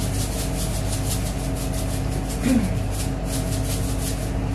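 A salt shaker being shaken over raw fish fillets: a quick run of light rattling ticks for about four seconds, over a steady low electrical hum.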